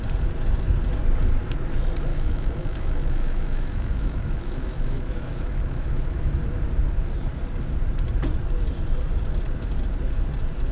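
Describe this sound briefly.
Bicycle rolling along a paved trail: wind buffeting a handlebar-mounted microphone over the tyre noise on asphalt, with a few sharp clicks from the bike.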